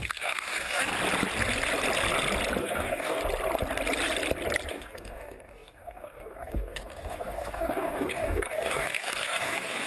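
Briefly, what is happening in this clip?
Water rushing and gurgling around a camera held low at the side of a rowed boat, partly underwater.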